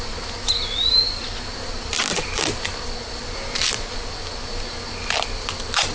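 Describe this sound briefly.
Short scraping, rustling handling noises, about eight in all in uneven groups, from hands working at a wooden bee swarm box, over a steady faint insect drone.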